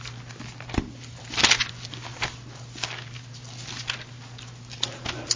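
Pages of a Bible being turned and handled at a pulpit microphone: short papery rustles and clicks, several of them a few seconds apart, over a steady low hum.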